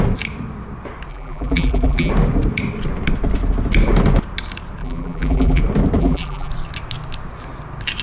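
Clutch pressure-plate bolts on a Honda CR85 two-stroke engine being loosened with a box-end wrench, with many sharp metal clicks and several stretches of rattling from the wrench, bolts and clutch.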